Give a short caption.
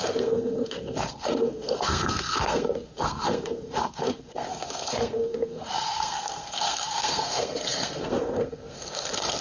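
Clear stringy jelly-rubber stress ball squeezed and torn apart by hand, its sticky rubber crackling and squishing irregularly under the fingers. A faint steady hum sits underneath.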